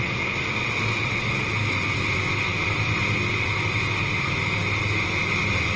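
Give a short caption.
ATV engines running steadily as the quads drive through shallow water inside a concrete culvert, with the low engine tones wavering slightly in pitch over a constant wash of noise.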